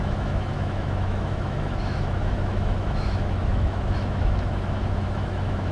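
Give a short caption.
Heavy diesel engine running steadily as a Cat log-loading shovel lifts and swings logs onto a logging truck.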